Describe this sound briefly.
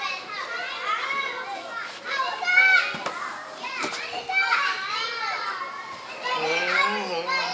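Children's voices, playing and chattering, mixed with continuous talking.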